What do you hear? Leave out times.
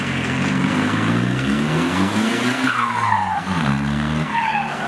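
Volkswagen New Beetle TDI's four-cylinder turbo-diesel, its exhaust broken loose, revving up and down over and over as the car is driven hard in tight turns.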